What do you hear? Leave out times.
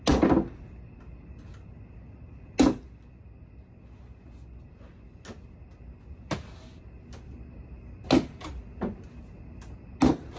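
Sharp wooden knocks and thuds on a cornhole board, about seven at irregular intervals.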